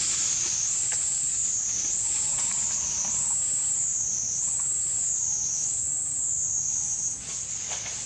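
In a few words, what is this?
insects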